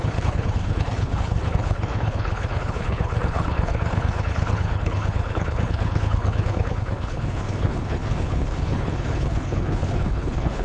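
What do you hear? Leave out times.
Moto Guzzi motorcycle's V-twin engine running steadily under load while climbing a steep mountain road.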